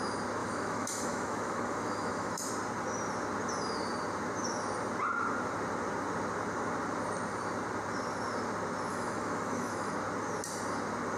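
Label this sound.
caulking gun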